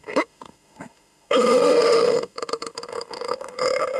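A person burping into a close microphone: one long, steady burp about one and a half seconds in, trailing off into shorter broken croaks.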